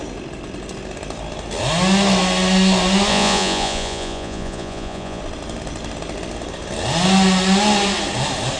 Birds in centre The Hague - Cutting down a tree
Cutting down a tree in a densely built place; branch by branch, from top to bottom. This particularly tree was sick and treating to fall on a daycare center.
This sound really annoys me every time.
Den Haag, The Netherlands, 12 February 2015, 15:58